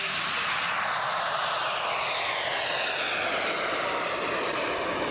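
Four model jet turbines of a giant-scale RC Avro Vulcan running at take-off as it lifts off and climbs past. A loud roar is topped by a high whine that falls in pitch as the aircraft goes by.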